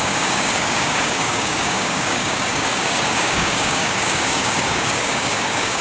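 Heavy storm rain pouring down steadily, mixed with small hailstones, in a dense even hiss.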